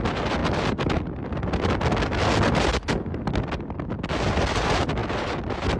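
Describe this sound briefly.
Wind buffeting a phone's microphone from a moving car on a highway, a loud gusty rush over the car's road noise.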